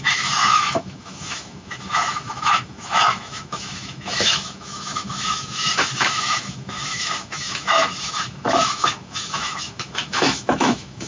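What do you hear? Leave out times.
Cloth rag rubbing mineral oil into a carved wooden tray: faint, irregular wiping strokes with a few light knocks.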